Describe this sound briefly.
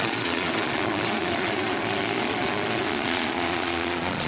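Several demolition derby cars' engines running and revving at once, their pitches overlapping and repeatedly rising and falling as the cars accelerate and back off.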